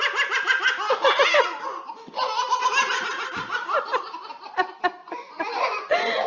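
Babies laughing hard: long runs of high-pitched belly laughs, with a brief pause about two seconds in.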